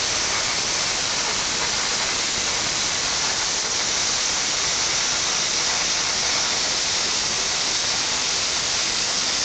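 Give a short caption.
Panasonic robotic MIG welder's arc crackling and hissing steadily through a long weld.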